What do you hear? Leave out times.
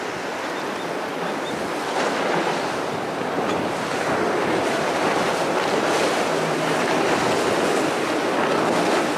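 Waves and boat wake washing, with wind buffeting the microphone, under the faint low hum of passing boats' outboard motors.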